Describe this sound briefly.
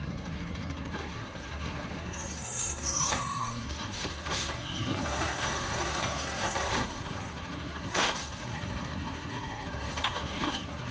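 Automated side-loader garbage truck at work.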